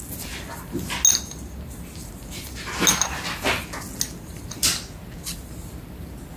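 A silver coin and a cast gold bar being handled in gloved hands, giving a few light metallic clicks and clinks. The sharpest clink, with a brief high ring, comes about a second in, and a second comes about two and a half seconds in.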